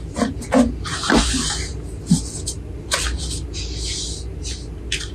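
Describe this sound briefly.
Large paper filter rustling and crinkling as hands press it against the inside of a plastic bucket, in faint short scrapes and taps.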